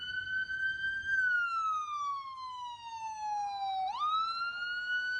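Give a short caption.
Ambulance siren in wail mode: the pitch jumps up, climbs slowly.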